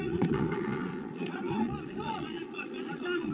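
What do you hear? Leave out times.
Indistinct shouting and calls from football players across the pitch, over a steady rumble of wind on the microphone.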